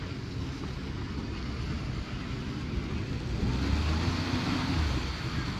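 Ford F-150 Tremor pickup's engine revving under load while its tyres spin on ice and packed snow, with a hiss of spinning tyres and wind buffeting the microphone. The engine grows louder about three seconds in.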